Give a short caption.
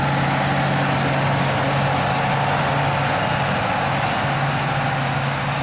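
Diesel engine of a John Deere 8R-series tractor running steadily under load while pulling a multi-furrow reversible plough through the soil.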